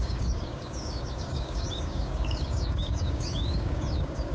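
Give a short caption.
Many small birds chirping and calling together, a dense run of quick overlapping chirps that sweep up and down in pitch, over a steady low rumble.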